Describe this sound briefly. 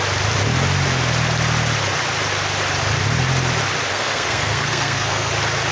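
Rushing stream water close by, a steady hiss, with the engine of a lifted Toyota Hilux Surf rock crawling heard low underneath, rising in short revs several times.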